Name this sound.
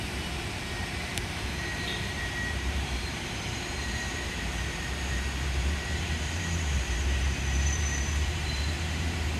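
subway train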